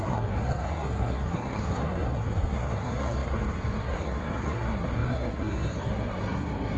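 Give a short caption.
Burlington Northern diesel locomotives running through the yard with a steady engine drone and a high whine.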